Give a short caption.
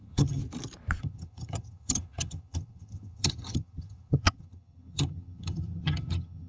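Hand-work noises at the heater core pipes: a run of sharp clicks and taps from a small screwdriver against the metal pipes and plastic clips.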